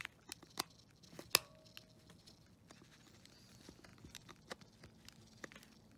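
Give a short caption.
Metal screwdriver working a small screw in a plastic toy housing.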